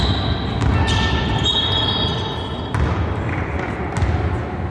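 Basketball play on a hardwood court in a large hall: sneakers squeaking on the floor and the ball knocking on the floor twice, over the echoing noise of the hall.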